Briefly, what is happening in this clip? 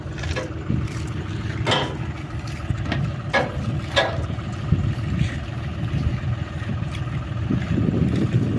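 Tractor engine running steadily to drive a transit concrete mixer's drum.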